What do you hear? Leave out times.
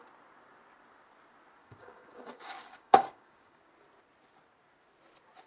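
A metal spoon against a glass jar while lye is stirred into cold water.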